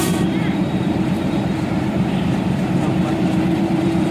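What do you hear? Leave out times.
ALCO diesel locomotive approaching and passing.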